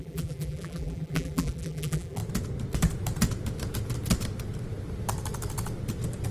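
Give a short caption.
Typing on a laptop keyboard.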